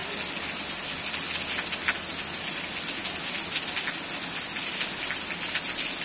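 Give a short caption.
Heavy rain falling steadily on leafy trees: an even hiss with a fine patter of drops.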